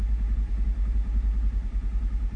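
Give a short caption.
Polaris RZR side-by-side's engine idling steadily while the machine stands still.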